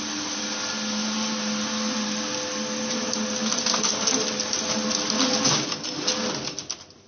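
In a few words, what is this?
conveyor machine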